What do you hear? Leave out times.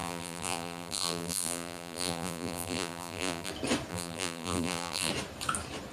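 Close-up mouth sounds of a person eating fish curry and rice by hand.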